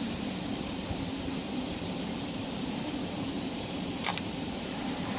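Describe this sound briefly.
Steady high-pitched chorus of summer insects over a low steady hum.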